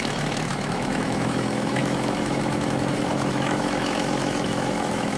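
Mercury 8 hp outboard motor running steadily on a kayak catamaran.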